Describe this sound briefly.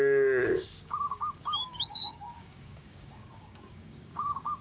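Cows in a walking herd mooing.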